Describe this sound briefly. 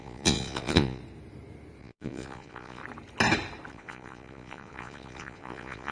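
Pasta in tomato sauce simmering in a pot over low heat, a steady bubbling with many small pops as the sauce cooks the penne soft.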